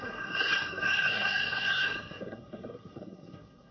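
A child's high-pitched, wavering cry lasting about two seconds, then fading out.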